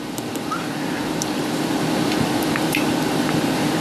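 A low, steady room hum with a few faint, short clicks from fingers working two iPhone 4 handsets, the clearest about three seconds in.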